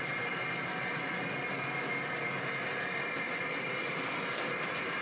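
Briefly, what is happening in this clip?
Model railway train running along the track: a steady whirring of the locomotive's small electric motor and the rumble of its wheels.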